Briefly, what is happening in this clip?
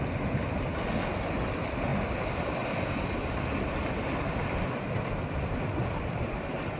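Small waves washing and splashing against the rocks of a breakwater, a steady wash of water that starts a moment in.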